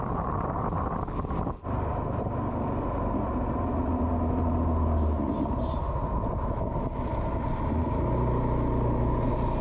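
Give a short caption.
Motorcycle on the move: the engine runs steadily under wind buffeting the handlebar-mounted microphone, with road noise from the wet surface.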